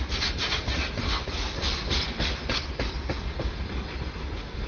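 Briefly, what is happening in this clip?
Freight train wagons, covered hoppers and open cars, rolling past close by: a steady rumble of steel wheels on rail with recurring bursts of clickety-clack as the wheelsets pass over the rails.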